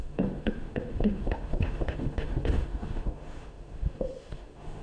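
Whiteboard marker drawing a quick run of short strokes, about four a second, as hatch marks are drawn along a line. A few fainter strokes follow near the end.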